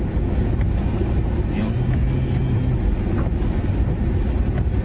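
Steady low rumble of a car driving slowly, heard from inside the cabin: engine and tyres on a wet concrete street.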